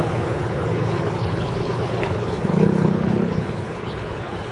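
Jet engines of an Airbus A330-300 running on its landing rollout, heard at a distance as a steady rumble. It swells louder for about a second near the middle.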